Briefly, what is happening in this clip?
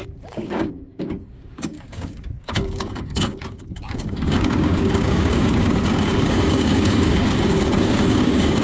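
Motor vehicle on the move: a few scattered knocks and rattles.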